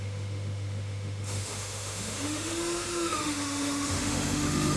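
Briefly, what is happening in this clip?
Coffee vending machine making a milky coffee: a steady machine hum.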